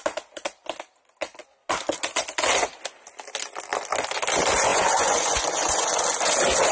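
A barber-chairing tree trunk splitting lengthwise under tension. First comes a rapid run of sharp cracks as the wood fibres let go. Then, about one and a half seconds in, a continuous splintering and tearing that grows louder toward the end as the split trunk gives way.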